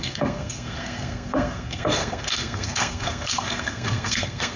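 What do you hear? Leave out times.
Close-up eating sounds: chewing and mouthing of braised fish, with chopsticks and a metal spoon clicking irregularly against a metal bowl.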